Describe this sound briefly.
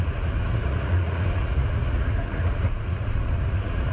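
Wind rushing over a truck-mounted camera at highway speed, over a steady low drone of engine and road noise.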